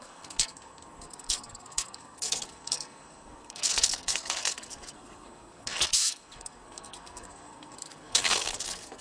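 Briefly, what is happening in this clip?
Handling noise: irregular clicks, rattles and scrapes.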